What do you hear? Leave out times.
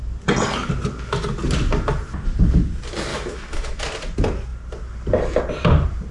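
Handling noise of a computer monitor with a metal mounting bracket being lifted and fitted onto a wall-mounted monitor arm: irregular knocks, clunks and rubbing of plastic and metal, several sharper knocks among them.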